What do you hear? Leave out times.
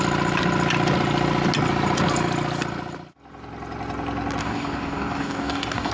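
Boat motor running steadily at low trolling speed, with a few light clicks on top.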